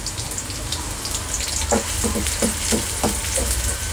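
Chopped onion and garlic sizzling in hot oil in an aluminium kadhai, a steady crackling hiss as the onions sauté. About halfway through, a spoon stirring them knocks against the pan several times in quick succession.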